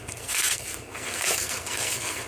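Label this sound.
bubble wrap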